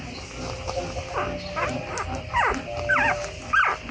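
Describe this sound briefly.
Newborn golden retriever puppies, a few days old, squeaking: short high-pitched cries that mostly fall in pitch.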